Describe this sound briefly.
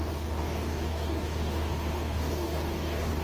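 Sawmill band-saw machinery running steadily with a loud, constant low hum, idling without cutting while the log is set on the carriage.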